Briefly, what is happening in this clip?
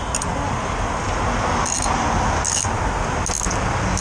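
Street traffic: a steady low rumble from passing vehicles, growing slowly louder.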